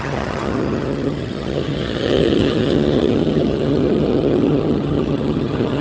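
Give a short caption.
Ocean surf breaking and foam washing up the sand around the feet, with wind blowing on the microphone. The wash dips a little.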